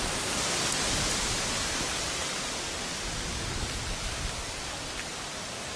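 Steady rain falling, an even hiss, with a few faint clicks.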